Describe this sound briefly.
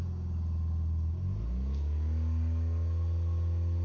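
Mitsubishi Eclipse engine heard at the exhaust through a large single aftermarket tip.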